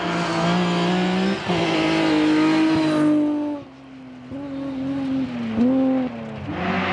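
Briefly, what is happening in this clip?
Classic rally cars on a gravel special stage, their engines revving hard and climbing through the gears as they come past one after another. Each pass-by ends with the engine pitch dropping sharply as the car goes by.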